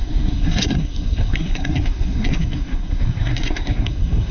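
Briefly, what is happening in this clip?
Bicycle riding along a rocky singletrack trail: a constant low rumble of wind and rolling on the microphone.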